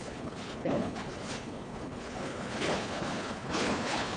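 A single sharp knock about a second in, followed by a few faint rustles and handling noises over steady room hum.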